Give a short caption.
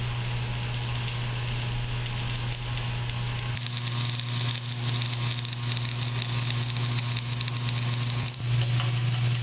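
Electric arc welding on steel: a steady hum with a hissing crackle from the arc.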